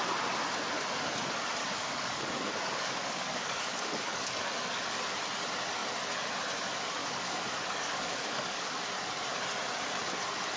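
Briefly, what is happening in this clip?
Tractor puddling a flooded rice paddy with a wide harrow: a steady hiss of churned water and mud over a low engine hum.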